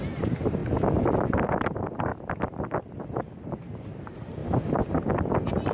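Skateboard wheels rolling over concrete paving, a low rumble broken by many irregular clacks and knocks, with wind buffeting the microphone.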